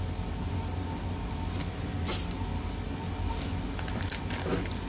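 Pretzel sticks and baking paper being handled: a few light clicks and rustles as the sticks are set down and pressed into a soft marzipan ball, the clearest click about two seconds in, over a steady low room hum.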